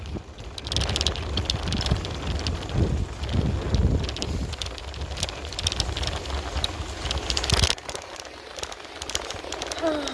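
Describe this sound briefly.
Wind buffeting a handheld phone's microphone while riding a bicycle.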